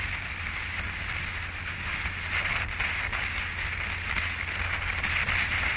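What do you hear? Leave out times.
Yamaha FJR1300's inline-four engine running under way.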